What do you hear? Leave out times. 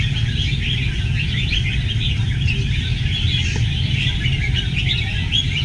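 Chorus of many caged red-whiskered bulbuls singing at once in a singing contest, a dense, unbroken jumble of short, bright chirps and phrases. A steady low rumble runs underneath.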